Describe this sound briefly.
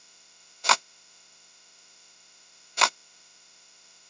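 Computer mouse clicking: ten single sharp clicks at uneven intervals, some in quick pairs and triples, against silence.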